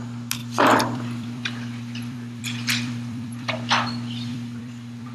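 A steady low electrical hum with scattered short clicks and knocks. The two loudest knocks come right at the start and about half a second in, with fainter ones over the next few seconds.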